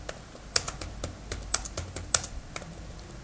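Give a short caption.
Typing on a computer keyboard.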